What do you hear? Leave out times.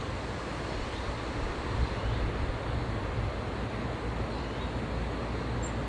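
Steady outdoor background noise: a low rumble under an even hiss, with a few faint, short high-pitched notes.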